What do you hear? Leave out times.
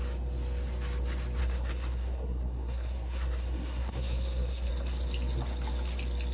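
Tap water running steadily into a sink while wet, shampooed hair is scrubbed by hand.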